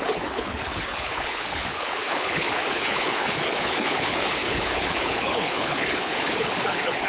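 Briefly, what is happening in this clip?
Rushing whitewater of a class I riffle splashing around an inflatable raft, a steady hiss.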